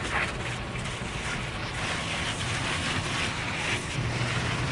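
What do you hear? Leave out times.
Garden hose spray nozzle jetting water onto tiled floor and a glass sliding door: a steady hissing spray and splatter, with a few louder splashes.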